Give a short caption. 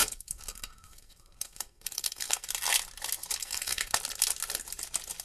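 Foil wrapper of a Topps Series 2 baseball card pack crinkling and tearing as it is ripped open by hand.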